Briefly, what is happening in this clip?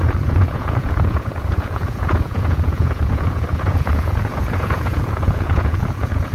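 Wind buffeting the microphone with steady road and engine rumble from a moving vehicle, no clear engine note.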